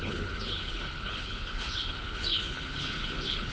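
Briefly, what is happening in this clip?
A small bird chirping.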